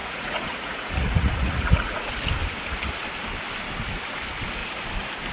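Muddy river water rushing and swirling around boulders: a steady hiss of flowing water, with a louder low rumble between about a half and one and a half seconds in.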